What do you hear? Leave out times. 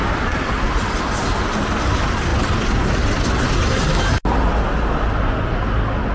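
City road traffic: steady engine and tyre noise from passing cars, motorcycles and minibuses.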